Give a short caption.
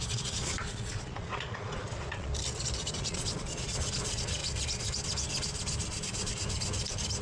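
Small wire gun-cleaning brush scrubbing and scratching inside the metal bore of a throttle body, working gunk loose from the throttle.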